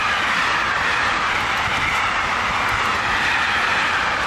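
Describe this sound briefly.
SNCF BB 27000 electric locomotive with a container freight train.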